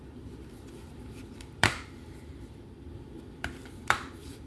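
Plastic DVD case handled and turned over in the hands: four sharp clicks and taps, the loudest a little under two seconds in and three more close together near the end, over a steady low hum.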